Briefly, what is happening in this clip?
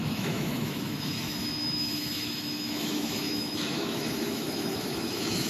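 Steady machinery noise, a constant dull din with a faint high-pitched whine.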